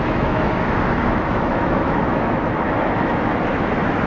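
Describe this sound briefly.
Korean Air Airbus A380-861's four Engine Alliance GP7200 turbofans at takeoff power as it climbs out: a loud, steady jet roar with whining tones that slide slowly in pitch.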